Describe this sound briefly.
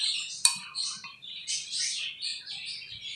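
Small birds chirping and twittering in the background.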